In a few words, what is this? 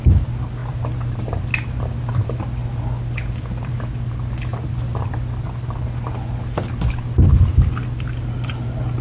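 opossum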